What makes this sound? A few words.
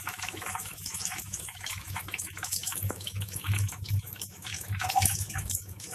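frying oil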